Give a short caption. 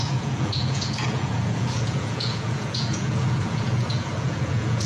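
Metal tongs clicking and tapping against a ceramic plate and the shrimp as they are moved about, many light clicks scattered throughout. Under them runs a steady rushing kitchen noise.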